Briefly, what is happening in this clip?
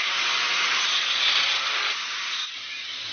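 Steel parts clinking and scraping as they are handled and fitted together on a wooden bench, in short irregular bursts.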